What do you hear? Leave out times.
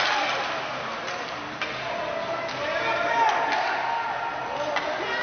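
Youth ice hockey play: high voices calling out across the rink, with sticks and puck clicking on the ice.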